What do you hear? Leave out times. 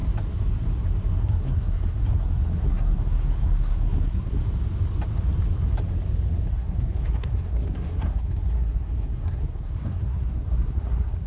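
Road noise inside a moving car's cabin: a steady low rumble from the tyres and engine.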